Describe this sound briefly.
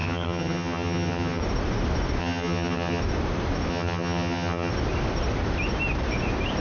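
Rural pasture ambience: a steady high insect trill, bursts of bird chirps that come and go, and a steady low background noise.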